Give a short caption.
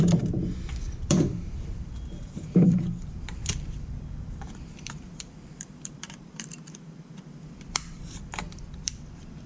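PEX pinch clamp being twisted off a fitting with locking pliers in a bench vise.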